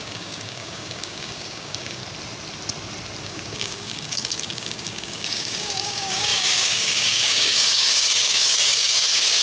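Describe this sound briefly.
Spiced onion masala frying in hot oil in a kadai, sizzling and hissing.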